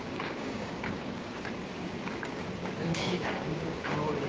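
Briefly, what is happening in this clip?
Footsteps of several people walking on a paved road and a concrete bridge.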